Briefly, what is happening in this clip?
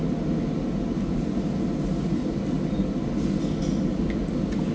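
Steady low rumble of a restaurant's background noise, with a few faint clinks of glasses and tableware.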